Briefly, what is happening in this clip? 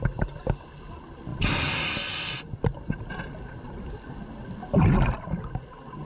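Scuba diver breathing through a regulator underwater.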